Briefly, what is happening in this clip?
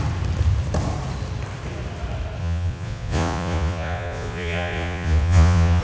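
Basketball game play in a sports hall: the ball bouncing on the court floor and players' running footsteps, with short shouts from players now and then.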